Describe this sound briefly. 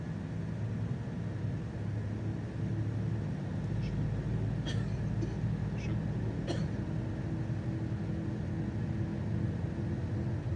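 Solaris Urbino 18 articulated city bus under way, heard from inside: engine and drivetrain running with road rumble.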